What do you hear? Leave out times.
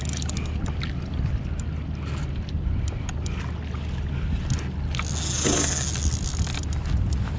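Wind rumbling on the microphone and water sloshing against a sit-on-top kayak at sea.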